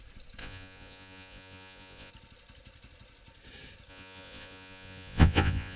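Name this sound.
motorcycle engine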